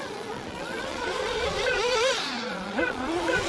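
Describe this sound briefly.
Several 1/8-scale nitro RC buggy engines running and revving together, their high-pitched whines overlapping and constantly rising and falling.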